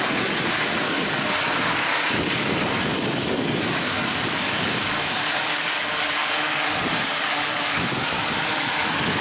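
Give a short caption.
Hexacopter hovering low, its six electric motors and propellers whining and buzzing steadily, with several tones drifting slightly up and down in pitch as the throttle is held.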